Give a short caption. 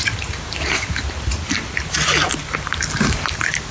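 Cat eating soft canned pâté from a china saucer: faint, irregular wet clicks of chewing and licking.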